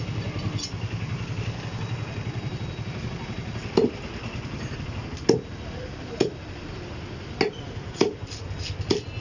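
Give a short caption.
A heavy curved fish-cutting knife chopping through a large fish onto a wooden log chopping block.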